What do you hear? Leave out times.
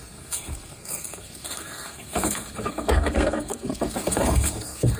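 Irregular rustling, crunching and knocking as someone moves through dry leaf litter and twigs with the phone bumping and brushing against things.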